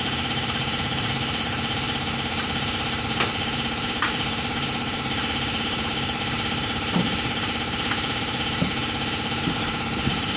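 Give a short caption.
AMC Eagle's 4.2-litre straight-six idling steadily on a freshly rebuilt Motorcraft 2150 two-barrel carburettor whose idle mixture is being adjusted.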